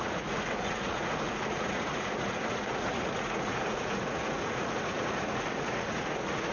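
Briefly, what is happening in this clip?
Belt-driven rice huller with a bran sieve running steadily, a continuous mechanical drone overlaid with the hiss and rattle of grain and husk pouring through the machine.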